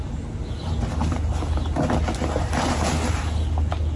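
Hands pressing and working potting mix around a stem in a ceramic pot: soft crunching and rustling, busiest in the middle with one sharper tap, over a steady low hum.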